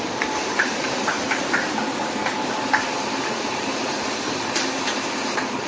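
Light, irregular clinks and taps of a steel spoon and utensils, about one or two a second, over a steady hiss.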